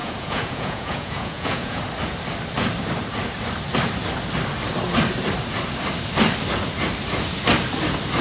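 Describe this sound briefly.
Small narrow-gauge steam locomotive approaching slowly, its exhaust chuffing in a steady beat that grows louder as it comes near.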